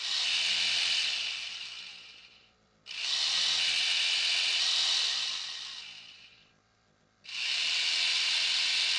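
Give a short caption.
Corded electric jigsaw run unloaded: a brief blip.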